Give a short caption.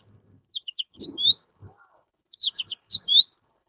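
American goldfinch calling.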